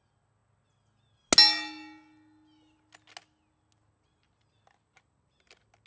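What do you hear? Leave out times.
One suppressed shot from a 300 Blackout bolt-action rifle with a Griffin Armament DL7 suppressor, with a steel target hit at once and ringing out loudly.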